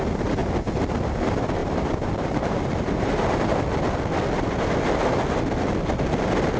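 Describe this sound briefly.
Steady, loud wind rushing over the microphone of a camera riding on a moving bass boat, a dense low rumble that buries the outboard motor and the water along the hull.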